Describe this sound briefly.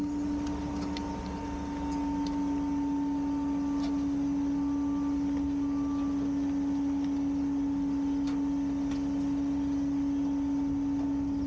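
Garbage truck's hydraulic pump whining at one steady pitch under load, with the engine rumbling beneath.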